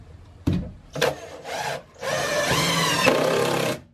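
Power drill driving a screw into a wooden box: a knock, two short trigger bursts, then a longer run with the motor pitch climbing, which cuts off suddenly near the end.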